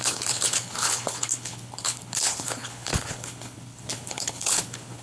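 Plastic packaging crinkling and rustling as it is handled, in irregular crackles with a few sharper clicks and one knock a little past the middle.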